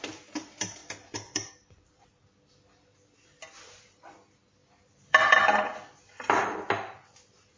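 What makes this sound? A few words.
whisk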